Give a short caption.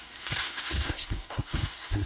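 A pen tracing around a template on a styrofoam sheet: scratchy rubbing strokes with scattered light taps and knocks.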